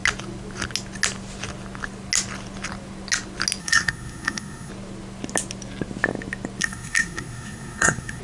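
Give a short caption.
Fingernail taps and clicks on a small glass dropper bottle and its dropper cap, held close to the microphone.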